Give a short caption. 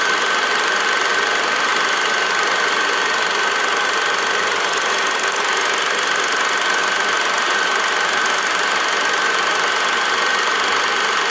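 Steady machine noise with a constant high whine, unchanging throughout.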